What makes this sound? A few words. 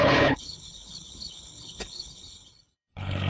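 reversing beeper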